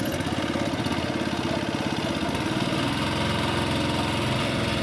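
Small outboard motor running loudly at a steady speed with a rapid, even putter, driving the boat along.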